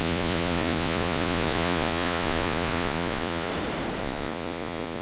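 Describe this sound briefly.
Large Atlantic waves breaking on the beach in a steady wash of surf that swells a little and eases off, with strong wind buffeting the microphone.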